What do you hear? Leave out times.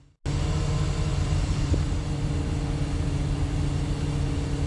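Diesel engine of a mobile crane running steadily at a constant pitch.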